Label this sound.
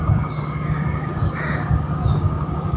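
bird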